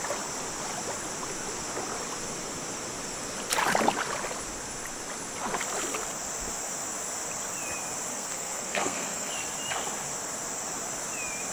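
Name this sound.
river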